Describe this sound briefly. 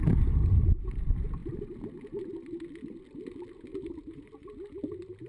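Muffled water noise picked up by an underwater camera.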